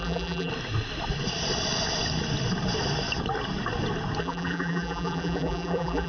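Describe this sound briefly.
Scuba diver's regulator breathing, heard underwater through a camera housing.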